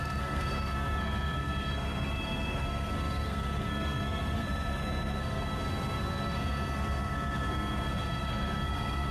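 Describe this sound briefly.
Helicopter in steady flight heard from on board: a constant low drone with several steady high whine tones above it.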